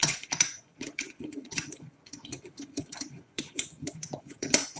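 Altitude adjustment screws of a Celestron CG-4 equatorial mount being wound out by hand: a run of light, irregular clicks and ticks, several a second.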